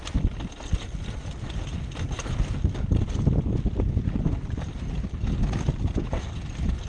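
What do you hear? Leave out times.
Wind noise on the microphone over the rattle and knocks of a mountain bike rolling fast down a rough dirt trail, with a constant low rumble and many short jolts from the bumps.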